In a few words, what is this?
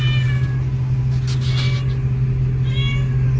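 cat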